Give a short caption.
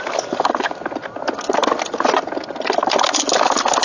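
A dense, irregular clatter of quick knocks, taps and rustles from household items being handled and moved about.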